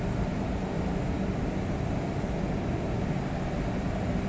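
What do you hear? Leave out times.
Railway wagon traverser machinery running with a steady low drone and hum.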